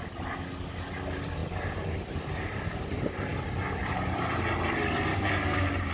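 Supermarine Spitfire's V12 piston engine droning overhead in a display pass. It grows louder over the last few seconds as the fighter comes closer.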